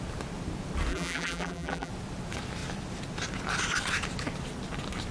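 Pages of a photo book being turned by hand: two soft paper swishes, about a second in and again near four seconds in, the second ending in a sharper flick.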